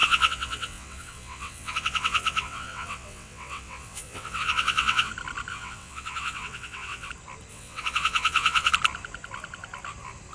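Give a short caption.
A frog calling faintly.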